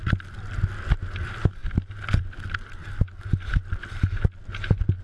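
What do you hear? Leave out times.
Skis chattering and thudding over moguls on a fast run, a dense irregular patter of hits, under heavy wind rumble on the GoPro Hero 3 Black's microphone.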